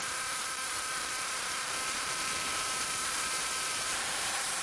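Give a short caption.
Old garden tiller's small gasoline engine, retrofitted to run on propane fed through the air breather, running steadily under load as its tines dig into the soil.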